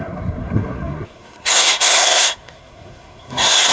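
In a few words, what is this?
gas burner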